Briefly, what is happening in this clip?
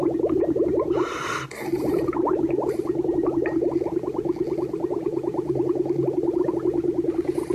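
Air blown through a drinking straw into a glass of milk.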